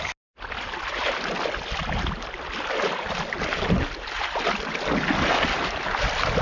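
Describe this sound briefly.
Small waves lapping and sloshing around a camera held just above shallow salt water, with wind buffeting the microphone in irregular gusts.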